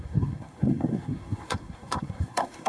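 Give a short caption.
Wind buffeting the microphone with handling rumble.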